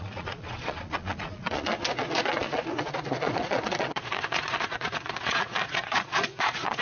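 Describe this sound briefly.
Hand shears cutting through a thin flattened tin sheet: an irregular run of short, crisp snips with the sheet metal scraping and rattling as it is worked.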